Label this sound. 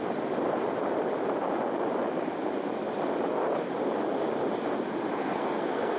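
ocean surf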